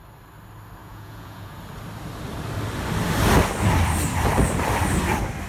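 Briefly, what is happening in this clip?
Passenger train passing through the station at speed.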